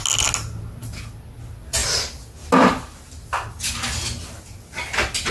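Loose plastic LEGO bricks clicking and clattering as hands rummage through a pile, with a quick run of clicks at the start and scattered clicks after. A single loud sharp knock comes nearly three seconds in.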